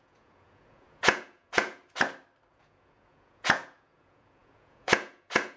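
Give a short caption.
Airsoft M4 firing single shots, about eleven sharp cracks at uneven intervals.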